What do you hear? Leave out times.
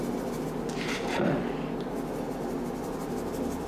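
Salt being shaken from a small shaker onto a raw venison roast and its ceramic plate: a faint, steady, scratchy sound of fine rapid ticks.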